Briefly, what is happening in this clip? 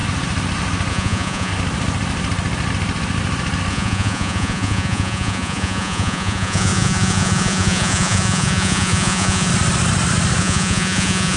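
A motor-driven water pump running steadily while a hose sends a strong jet of water splashing onto wet sand.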